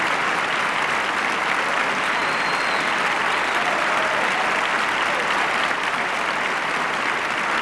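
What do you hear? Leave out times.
Large audience and orchestra applauding steadily: dense, sustained clapping.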